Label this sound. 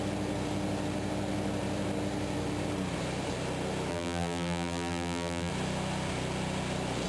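snowblower engine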